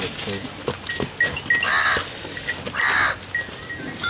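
Short pitched animal calls, two of them about a second apart in the second half, with faint thin bird chirps in between and a lower call at the start.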